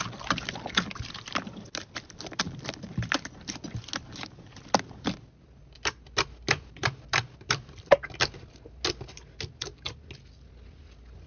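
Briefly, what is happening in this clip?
Hands pressing, stretching and squeezing slime, giving runs of crunchy crackling and sticky popping clicks.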